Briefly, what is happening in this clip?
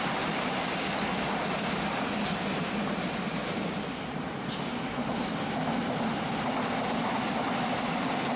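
Electric subway train running on an above-ground stretch of track, a steady rumble with wheels clattering over the rails.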